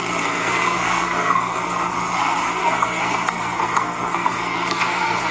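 Steady city street traffic noise through a phone microphone, with a low steady hum and a few faint clicks.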